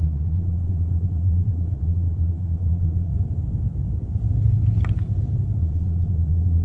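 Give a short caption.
A steady low rumble.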